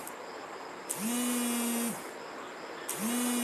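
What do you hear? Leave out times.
Mobile phone vibrating.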